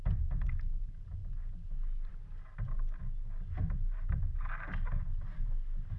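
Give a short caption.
Plastic kayak hull knocking and bumping against a floating dock as it is held and rocked, with repeated low hollow thumps and water sloshing, picked up through the hull by a camera mounted on the bow.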